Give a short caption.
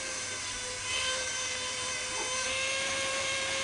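Dremel rotary tool with a diamond grinding stone sharpening a chainsaw chain: a steady high whine that dips slightly under load.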